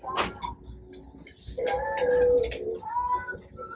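A light clink as a lidded enamelled steel pot is set back on a metal shelf. About two seconds in, a drawn-out whining call sounds faintly in the background, followed by a shorter, higher one.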